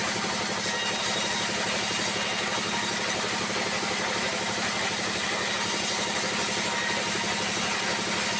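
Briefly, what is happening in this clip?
Sawmill band saw running steadily, cutting timber fed through it by hand, with a constant low machine hum.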